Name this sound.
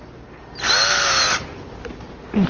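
cordless drill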